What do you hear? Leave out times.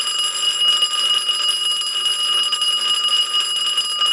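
Simplex 4080 4-inch vibrating fire alarm bell, built by Faraday and run on 24 volts DC, ringing steadily and high-pitched, much like a telephone ringer.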